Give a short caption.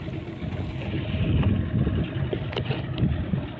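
Small motorised fishing boat under way at sea: a steady engine-and-water rumble with wind buffeting the microphone, and a few sharp knocks.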